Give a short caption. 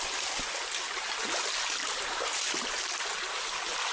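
Shallow river flowing steadily over stones, with irregular splashes and knocks of footsteps wading through the water.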